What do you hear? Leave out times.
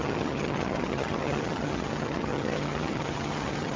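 Steady rush of wind over the microphone of a motorcycle riding at road speed, mixed with the bike's running and road noise.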